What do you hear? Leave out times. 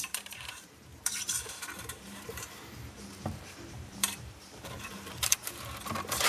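Irregular clicks, taps and scratches of claws and a hand scuffling against a green iguana on its wooden perch, over a low rumble of handling noise.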